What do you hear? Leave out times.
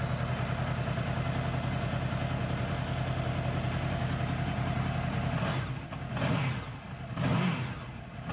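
A Honda VFR800's V4 engine idles steadily.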